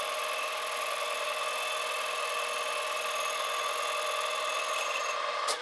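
Turning tool cutting the welded stainless seal ring of an impeller on a Monarch lathe, the cut giving a steady ringing whine of several tones. Near the end it stops abruptly with a click as the tool comes off the work, leaving the lathe running more quietly.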